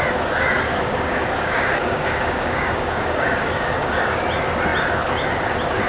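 Crows cawing repeatedly over a steady low rumble, with a short run of high bird chirps about three and a half seconds in.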